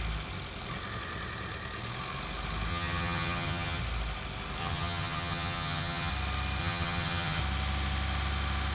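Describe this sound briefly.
Austin 10's four-cylinder side-valve engine running, idling steadily.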